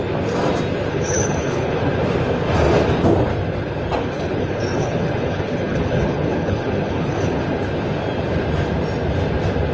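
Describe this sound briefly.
Passenger train running, heard from inside the carriage: a steady rumble of wheels on rails.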